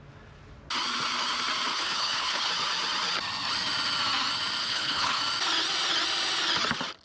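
Power drill running for about six seconds with a steady whine, stopping briefly, then a short second run.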